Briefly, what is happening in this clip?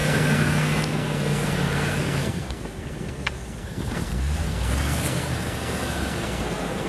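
Land Rover Discovery I off-roader's engine revving as it pushes through deep snow on 285/75 R16 all-season tyres. The revs rise and fall several times, with the hiss of churned snow underneath.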